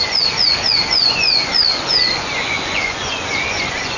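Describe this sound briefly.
Songbirds singing.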